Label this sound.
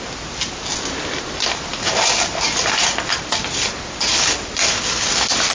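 aluminium foil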